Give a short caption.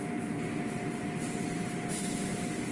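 Automatic tunnel car wash running as its hanging cloth curtains wash a pickup truck.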